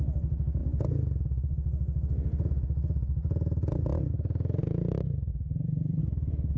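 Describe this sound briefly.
An ATV engine running close by, steady and loud.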